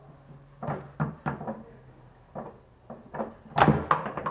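Foosball being played on a Mascher table: the ball, rods and figures clacking and knocking against each other and the wooden walls in a series of sharp hits. The loudest, sharpest hit comes near the end, followed by a quick run of smaller clacks.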